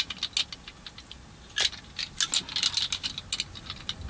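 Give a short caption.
Irregular sharp clicks and snaps of a hand wire stripper closing and springing open as it strips the insulation from the ends of the blue and brown cores of a mains cable.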